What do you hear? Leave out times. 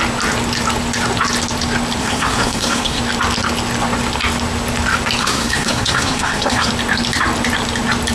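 A miniature pinscher chewing and gnawing a piece of raw chicken: a busy, irregular run of small clicks and smacks.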